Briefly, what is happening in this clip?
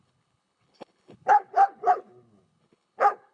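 German Shepherd barking loudly, in quick runs of three or four barks separated by short pauses.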